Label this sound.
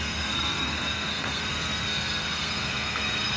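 machine noise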